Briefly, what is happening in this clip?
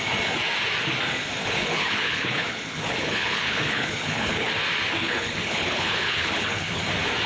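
Automatic tube-filling machine running, with a continuous mechanical clatter and hissing compressed air.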